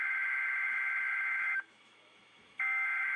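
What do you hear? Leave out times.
NOAA Weather Radio SAME header data bursts of a Required Weekly Test, played through a Midland weather radio's speaker.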